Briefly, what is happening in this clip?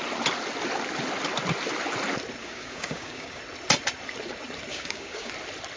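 Steady rush of flowing water with scattered light knocks and clicks.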